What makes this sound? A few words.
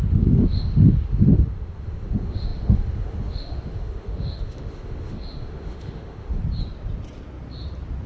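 bird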